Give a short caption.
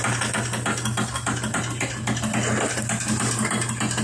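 Wilesco D11 live steam engine and its reduction gearing running, driving a model pump jack: a quiet, fast, even stream of light mechanical ticking.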